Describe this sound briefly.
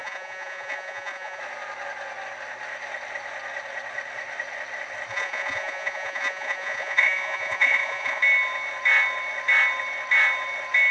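Sound decoder in an HO scale GP7 model locomotive playing a diesel engine running through its small speaker.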